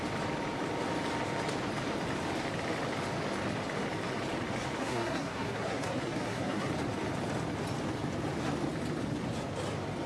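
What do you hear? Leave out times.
Escalator running: a steady mechanical rumble with a light rhythmic clatter from the moving steps and drive.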